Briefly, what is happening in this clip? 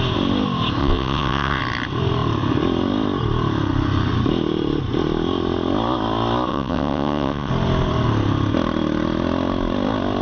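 On-board pit bike engine, heard close up, revving up and down again and again as the throttle opens and closes through the corners and straights, with a couple of sharp knocks along the way.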